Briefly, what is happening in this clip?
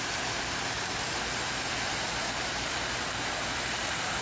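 Fountain water splashing: a tall jet shooting up from a pond and falling back onto the surface, a steady rushing hiss.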